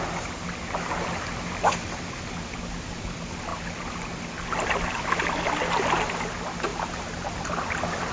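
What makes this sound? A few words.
water lapping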